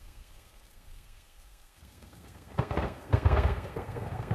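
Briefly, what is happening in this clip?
Rain falling.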